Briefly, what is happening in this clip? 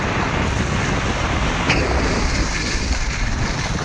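Wind rushing and buffeting over the microphone of a camera worn by a skier going fast downhill, with the skis scraping over the snow. The rush swells and eases as the skier turns and changes speed.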